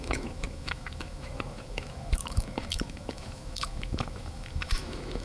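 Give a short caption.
Close-miked mouth sounds of a person chewing a bite of cheesecake with a berry topping.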